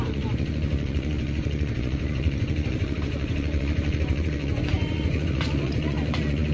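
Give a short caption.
An engine running steadily at an even speed, with faint voices of people in the background.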